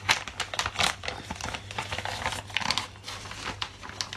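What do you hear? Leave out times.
Plastic bag of tapioca starch crinkling and rustling as the starch is poured, with clicks and knocks of a ceramic mug against a glass bowl.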